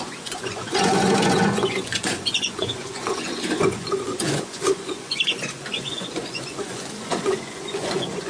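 Young goldfinch × canary hybrids (mules) in a cage: a few short high chirps, soft clicks and scratching of feet on perches, and a brief louder rustle about a second in.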